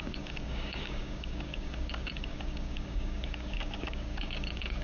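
Scattered light, irregular clicks and taps of tweezers and fingertips working on a pocket watch movement: an 18-size Illinois Bunn Special clamped in a movement holder.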